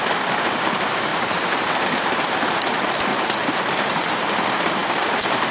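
Steady background hiss with a few faint light clicks as .22 Short rimfire cartridges are pressed one by one into the Beretta 950B pistol's magazine.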